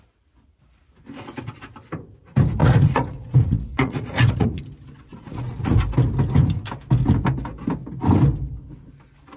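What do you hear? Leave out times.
A heavy car battery being set down into an engine bay and shifted into place: a run of knocks, scrapes and clunks of the battery case against the metal of the tray and fender.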